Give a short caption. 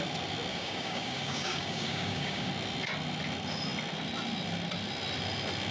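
Scattered short clicks and small knocks of a SATA data cable and its plastic connectors being handled and pushed onto a hard drive inside a desktop PC case, over a steady background noise.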